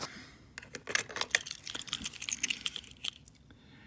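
Small die-cast metal and plastic toy trucks being handled: a dull thump at the start, then a quick run of small clicks and rattles as a model is picked up and turned over in the fingers, stopping about three and a half seconds in.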